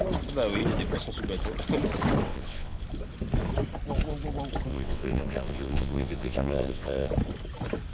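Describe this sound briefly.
Wind buffeting the microphone and small waves slapping against the hull of an inflatable boat adrift at sea, with a low rumble throughout; low voices are heard now and then.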